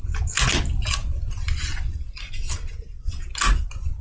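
Stiff foil-finish Panini Revolution basketball cards being flipped through by hand: a series of short slides and flicks of card against card, the sharpest about half a second in and near the end.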